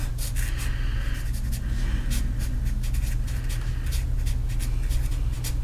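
Felt-tip marker drawing and writing on paper: a run of short, scratchy pen strokes that grow louder near the end, over a steady low electrical hum.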